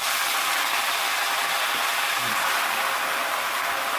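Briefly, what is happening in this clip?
Freshly washed mustard greens (sarson saag) dropped into hot oil in a kadai over a wood fire.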